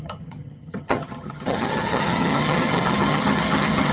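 DIYA sewing machine stitching a red fabric strip. A few clicks come as the fabric is set under the presser foot, then the machine runs steadily from a little under two seconds in.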